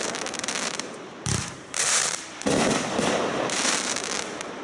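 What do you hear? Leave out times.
Aerial fireworks bursting overhead: a dense run of crackling and popping.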